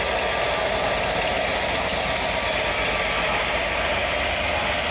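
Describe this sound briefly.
EWS Class 67 diesel locomotive, a V12 two-stroke, running steadily as it hauls a train of Mk1 coaches past, along with the noise of the train on the rails.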